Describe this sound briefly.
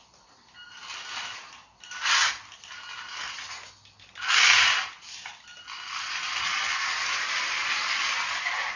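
Small radio-controlled toy car driving on a laminate floor: its scavenged toy brushed motor running in several short louder bursts of throttle between steadier stretches, on hard plastic wheels.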